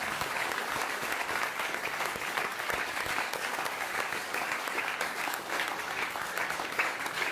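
Audience applauding: many people clapping steadily in a large hall.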